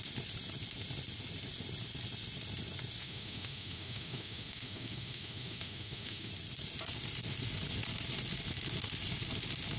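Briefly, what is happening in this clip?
Damp firewood burning in a fireplace.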